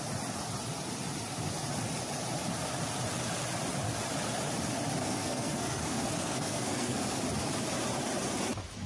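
Loud, steady rushing noise with no distinct tones, cutting off abruptly near the end.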